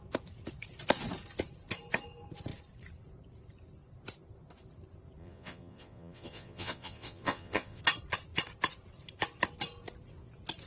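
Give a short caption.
Metal spoon clinking and scraping against a stainless steel mixing bowl while stirring ceviche.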